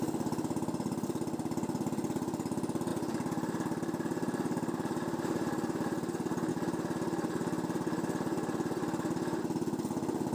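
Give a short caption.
Small engine running steadily, belt-driving a sugarcane juice mill while cane stalks are pressed through its rollers.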